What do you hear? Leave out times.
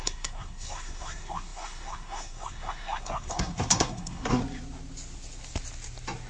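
Guinea pig squeaking.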